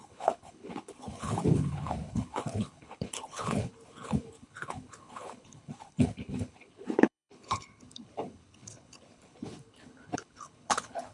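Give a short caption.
Close-miked biting, crunching and chewing of water-soaked clay pot pieces, with many short, irregular crunches throughout.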